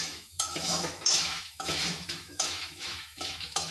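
A spatula stirring unpopped popcorn kernels in oil in a kadhai, a run of scraping, rattling strokes about two a second. The loudest stroke comes about a second in.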